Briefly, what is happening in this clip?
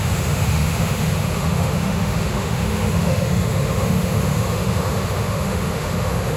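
Steady city road traffic from cars and motorcycles on a busy junction, a continuous low rumble with a hiss over it.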